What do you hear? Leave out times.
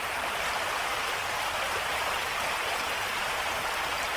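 Shallow creek water running over rocks, a steady, even babble with no change.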